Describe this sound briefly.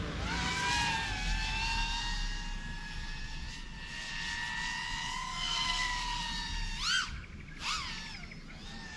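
Small FPV quadcopter's brushless motors and three-inch props whining at a steady high pitch that wavers with throttle.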